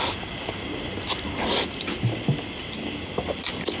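Bare hand squishing and mixing cooked rice with curry on a plate, then near the end crisp crunching as a raw green chili is bitten and chewed.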